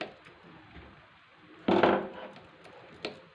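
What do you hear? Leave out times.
Steel knife cutting a plate of steamed moong dal batter into pieces, its blade scraping and knocking against the stainless steel plate in irregular short strokes, about a dozen.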